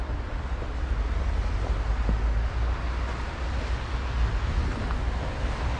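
Outdoor city ambience: a steady low rumble under an even wash of noise.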